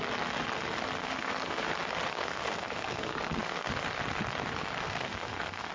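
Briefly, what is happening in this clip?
Heavy rain falling, an even hiss made of countless tiny drop impacts.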